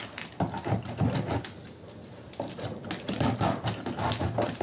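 A flat metal scraper scraping old wax off a wooden beehive frame in short, uneven strokes, the frame's first mechanical cleaning before it is disinfected. The strokes pause briefly about one and a half seconds in, then come again in a quicker run.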